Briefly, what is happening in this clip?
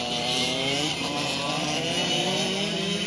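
Several 85cc youth dirt-track motorcycles racing together. Their engines rev up and down, the pitches rising and falling over one another as the riders accelerate and back off through the turn.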